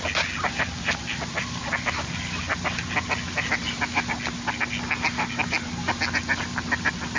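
A flock of mallard ducks giving many short, soft quacks in quick succession.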